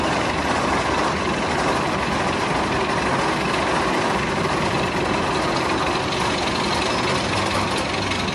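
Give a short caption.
Rocky Mountain Construction hybrid roller coaster train running along its steel track, a steady noise that does not let up.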